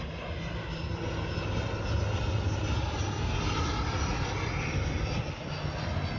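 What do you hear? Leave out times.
ATR turboprop airliner landing.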